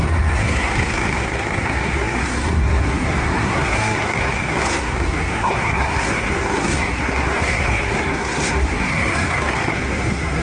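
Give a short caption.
A handheld percussion massage gun running with a faint, steady buzz while it is held against the shoulder and upper back.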